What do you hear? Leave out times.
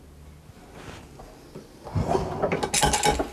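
A wooden clamping bar and screw clamp are loosened and lifted off a cello back and set down on a wooden workbench.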